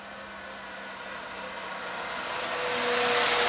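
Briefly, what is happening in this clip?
A road vehicle passing close by.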